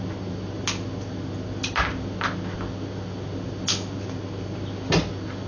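Glass pliers snapping the ends off narrow strips of gold-backed royal glass, with the small pieces and tools clicking down on the table: about six short, sharp clicks, the loudest about two-thirds through.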